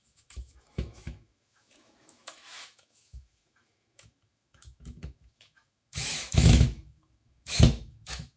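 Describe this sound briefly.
Cordless screwdriver driving in a screw on a copier drum unit's cleaner-blade mount, running in several short bursts.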